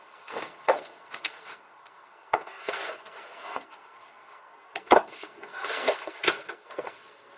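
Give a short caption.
Irregular wooden knocks, bumps and scrapes as plywood cabinet parts are handled and moved about. A few sharper knocks stand out.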